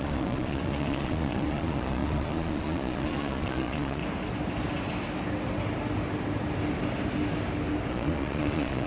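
Steady mechanical drone of an industrial laundry plant's machinery, a constant hum under an even rush of noise.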